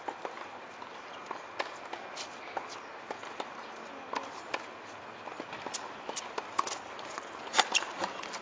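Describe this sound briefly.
Tennis balls being struck with rackets and bouncing on a hard court during a rally: irregular sharp pops.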